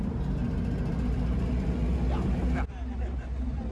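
Goods truck on the move, heard from its open cargo bed: a loud, steady low rumble of engine, road and wind. It drops suddenly about three seconds in.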